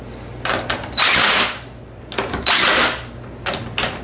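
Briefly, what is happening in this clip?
Cordless power driver spinning nuts down onto battery terminal studs in four short bursts, with small clicks between them.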